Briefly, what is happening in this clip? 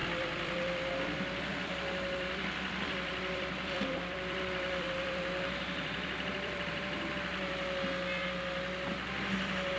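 Volvo EW130 wheeled excavator's diesel engine running steadily as it loads a truck, with a whine that wavers slightly in pitch over the steady engine sound.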